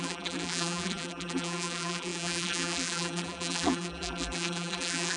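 A steady low motor-like drone, wavering slightly in pitch, with a few short rising chirps and light rustling of leaves and twigs as rambutan clusters are pulled from the branches.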